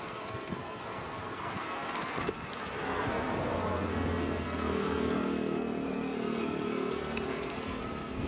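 An engine running steadily with a low hum, growing louder about three seconds in.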